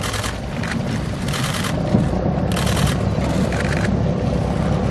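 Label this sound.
voices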